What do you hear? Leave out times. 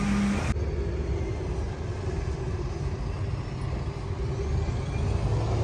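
Bus engines running.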